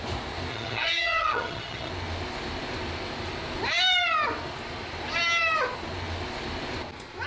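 Ragdoll cat meowing loudly four times, each long cry rising and then falling in pitch. These are the protest cries of a cat that hates being bathed.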